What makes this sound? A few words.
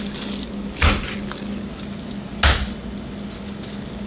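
meat pounder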